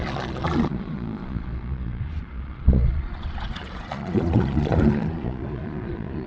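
Water splashing as a hooked fish is pulled through the shallows at the bank, with wind buffeting the microphone and a heavy thump about two and a half seconds in.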